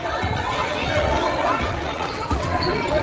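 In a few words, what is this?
basketball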